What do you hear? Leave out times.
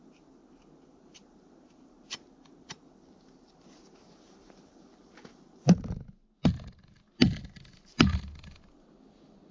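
Fire axe chopping into a frozen spruce log.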